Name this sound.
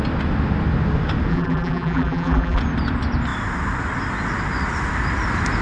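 road traffic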